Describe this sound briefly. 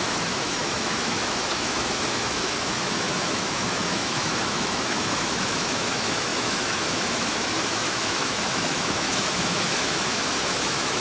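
Small waterfall spilling over rocks into a forest stream: a steady, even rush of falling water.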